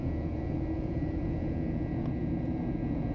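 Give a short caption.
Boeing 737-800 jet airliner in flight: a steady, unbroken rumble and rush of engine and air noise, with a thin steady whine above it.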